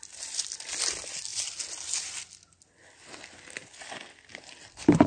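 A goat's long shaggy hair rubbing and rustling against the microphone in two stretches, with a single loud thump near the end.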